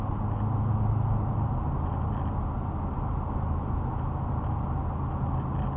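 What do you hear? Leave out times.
Exhaust of a 2006 Ford Mustang GT's 4.6-litre V8 through a Pypes off-road X-pipe (no catalytic converters) and Magnaflow axle-back mufflers, a steady low drone at an even engine speed as heard inside the car's cabin.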